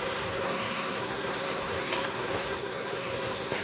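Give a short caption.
Bagless upright vacuum cleaner running steadily with a high motor whine, its crevice tool sucking up crushed debris from carpet.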